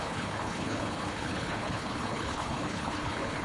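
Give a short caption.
Fire apparatus engine and pump running steadily, with a continuous hiss, while water is put on a burning car.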